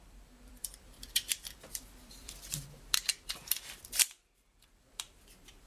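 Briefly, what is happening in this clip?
A series of sharp metallic clicks from loading a Browning Model 1910 pistol: 7.65 mm (.32 ACP) cartridges pressed one by one into its magazine, a round put into the chamber, and the magazine pushed into the grip.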